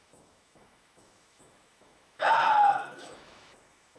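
Silence, then about two and a half seconds in, one short breathy vocal sound from a person, under a second long and falling in pitch, like a sigh or hesitation noise in a pause between words.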